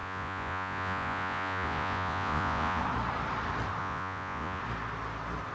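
A vehicle passing on a road: a rush of tyre and engine noise that swells to a peak about halfway through and then fades away.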